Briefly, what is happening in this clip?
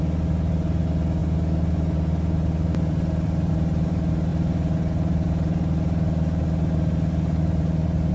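Piper Super Cub floatplane's piston engine and propeller droning steadily in level cruise, heard from inside the cockpit.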